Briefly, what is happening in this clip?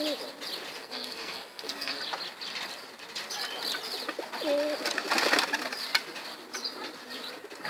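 A flock of domestic Pakistani pigeons cooing continually, with wings flapping now and then.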